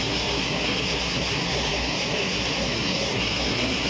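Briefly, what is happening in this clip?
Steady drone of a passenger ferry underway: engine hum mixed with the rush of wind and water.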